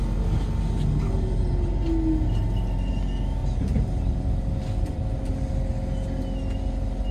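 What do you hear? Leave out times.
Interior running noise of a Kawasaki C151 metro train slowing into a station.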